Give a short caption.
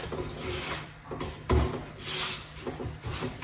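A brush swishing lacquer over decoupage paper on a wooden drawer front in a run of soft strokes, with a few light wooden knocks as the drawer is handled.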